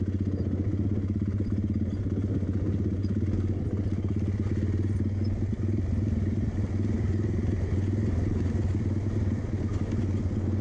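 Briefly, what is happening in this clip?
Honda TRX450 quad's single-cylinder four-stroke engine running steadily on the move.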